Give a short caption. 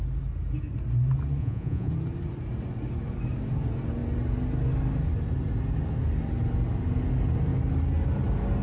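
Cab interior of a 2016 Ford F-550 with its 6.8-litre V10 gas engine under way, engine drone and low road rumble together.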